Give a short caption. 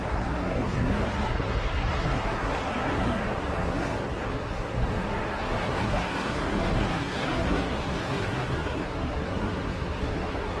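Rushing, churning whitewater of a river rapids ride heard from inside the raft, a steady noisy wash with wind on the microphone.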